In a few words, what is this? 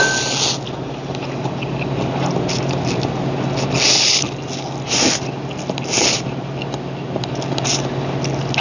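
slurping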